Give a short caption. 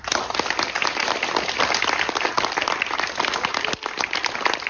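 A small audience applauding.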